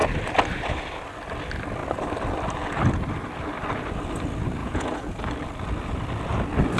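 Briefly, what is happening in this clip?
Specialized Enduro Comp 650b full-suspension mountain bike riding down a dry dirt and gravel trail: tyre rumble and wind buffeting the camera microphone, with scattered sharp clicks and rattles from the bike over bumps.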